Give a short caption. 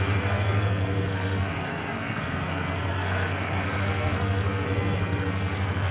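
Komatsu HD465-7 haul truck's six-cylinder diesel engine running steadily at about 1,300 to 1,700 rpm as the truck drives at low speed, with a deep, even hum.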